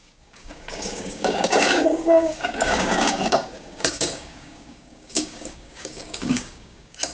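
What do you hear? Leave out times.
Fingerboard ridden by hand on a wooden desk and ramp.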